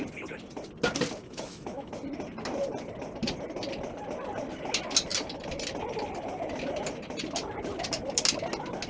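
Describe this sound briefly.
Scattered clicks and taps from a metal coffee-table frame and its packaging being handled during assembly, over a continuous wavering mid-pitched background sound.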